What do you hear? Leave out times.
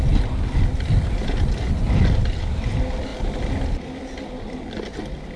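Mountain bike ridden along sandy dirt singletrack: steady tyre and drivetrain rattle, with surges of low wind rumble on the handlebar-mounted camera's microphone.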